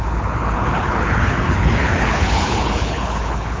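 A vehicle passing on the highway: its road noise swells to a peak about two seconds in and then fades, over a steady low rumble.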